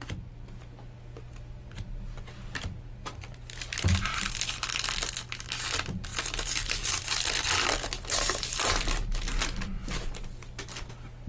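Foil wrapper of a 2024 Bowman baseball jumbo card pack crinkling and tearing as it is ripped open, loudest from about three and a half seconds in until near the end. Before it come light clicks of trading cards being handled.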